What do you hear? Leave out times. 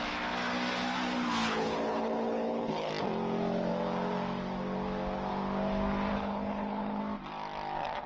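Subaru Impreza WRX STI's turbocharged flat-four boxer engine at full race pace, its pitch climbing and dropping back at each gear change as the car comes past.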